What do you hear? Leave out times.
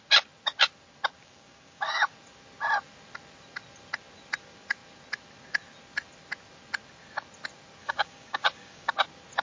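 Male red-legged partridge used as a caged decoy, calling to lure a wild male.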